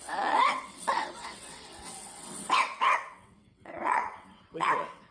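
Small Chihuahua making hoarse, croaking vocalizations: a drawn-out rising croak near the start, then a string of short croaky barks about a second apart.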